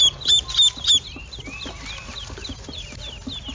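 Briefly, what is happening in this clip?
Newly hatched ducklings peeping.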